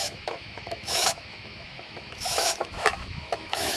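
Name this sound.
screws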